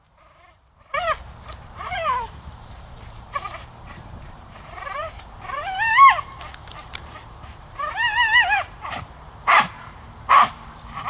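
Small dog yelping and whining excitedly in high cries that rise and waver, with two sharp barks about nine and a half seconds in.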